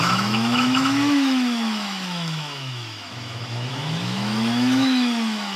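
Countertop blender run on pulse twice while crushing pork rinds. Each time the motor whine rises as it spins up, then sinks as it winds down after the button is let go.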